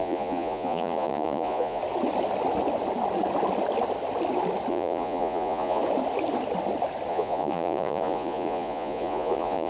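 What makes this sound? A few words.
wading water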